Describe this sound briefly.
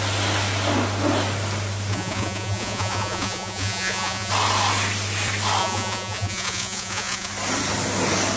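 High-pressure water spray hitting a truck's bodywork and loader crane, over a steady hum from the pressure washer's pump.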